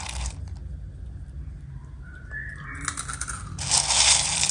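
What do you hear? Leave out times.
Hands stirring a ceramic bowl of Milo chocolate cereal balls, in separate rattling, rustling bursts.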